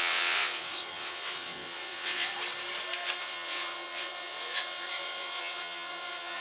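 Nylon charging jacket rustling and crackling as it is handled and draped over an air-conditioning condensing unit. Under it is a steady hum with several fixed tones from the running condensing unit.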